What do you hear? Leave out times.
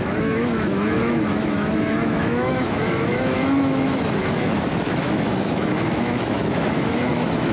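Polaris Matryx XCR 850 snowmobile's two-stroke engine running under way.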